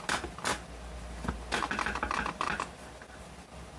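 Clear acrylic stamp block clicking against an ink pad as a rubber stamp is inked: three sharp clicks in the first second, then a quick run of lighter taps and clicks.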